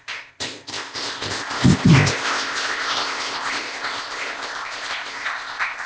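Audience applause: a few scattered claps that quickly fill in to steady clapping from a crowd, with one voice calling out in cheer about two seconds in, tapering off near the end.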